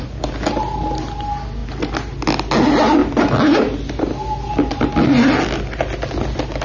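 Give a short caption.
Hands handling a zippered hard-shell drone case: scattered rubbing, scraping and light knocks against its textured shell.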